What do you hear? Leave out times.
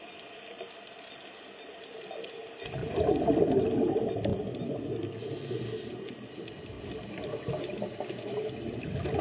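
Underwater recording of scuba divers' exhaled regulator bubbles.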